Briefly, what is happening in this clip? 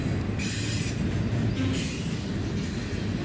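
Long string of autorack freight cars rolling past at track speed: a steady, loud rumble of steel wheels on rail.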